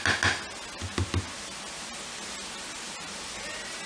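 A round blending brush dabbed onto an ink pad to load it with ink: three quick taps, then three softer ones about a second in.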